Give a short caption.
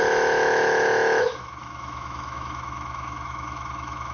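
Mushroom-picking gantry robot working through repeated pick cycles, making a steady, loud whine with a few fixed pitches.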